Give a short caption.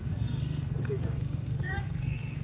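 Footballers shouting and calling to each other during play, in scattered short bursts, over a steady low rumble.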